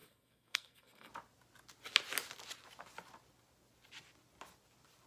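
A picture book being opened and handled: scattered rustles of the cover and pages, with a few light taps, the loudest about one and a half seconds in.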